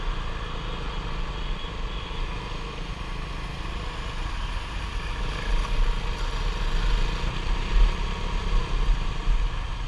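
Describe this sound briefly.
Motorcycle engine running under way in town traffic, heard from the rider's own bike.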